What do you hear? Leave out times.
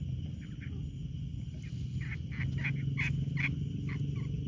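Night chorus at a riverbank.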